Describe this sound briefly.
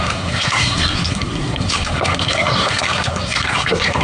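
Hands rinsing and squeezing wakame seaweed in a large metal basin of water: repeated splashing, swishing and dripping.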